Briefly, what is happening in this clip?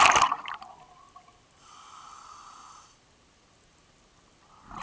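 Scuba diver breathing through a regulator underwater.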